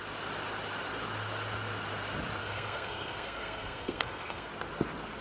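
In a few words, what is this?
rain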